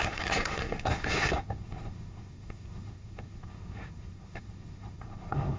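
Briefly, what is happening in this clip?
Handling noise.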